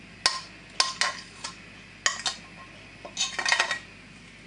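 A spatula and a fork clink and knock against a glass mixing bowl as mashed potato is scraped off the spatula. The knocks are sharp and come in about six short irregular clusters.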